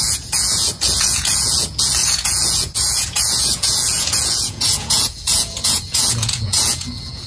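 Aerosol can of primer spraying in a run of hissing passes, with short breaks between them; it stops about six and a half seconds in.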